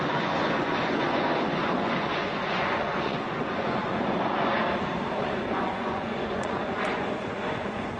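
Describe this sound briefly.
Boeing 767-300ER's twin turbofan engines at takeoff power as the jet climbs out and passes overhead.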